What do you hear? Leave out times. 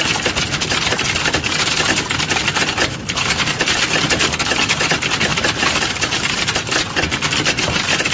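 Fast, continuous typing on a computer keyboard: a dense, unbroken stream of key clicks.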